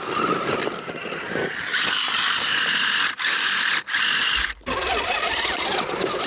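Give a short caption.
Electric motors and geartrains of 1/10-scale RC rock-crawler trucks whining as they crawl over rock, with tyres scrabbling and stones scraping. The sound breaks off abruptly a few times.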